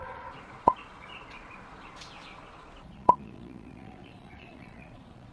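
Two short, sharp pops, about half a second in and again about three seconds in, over faint bird chirping.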